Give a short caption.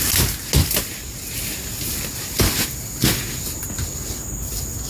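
Machete slashing undergrowth.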